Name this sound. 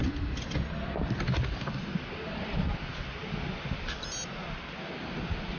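wind noise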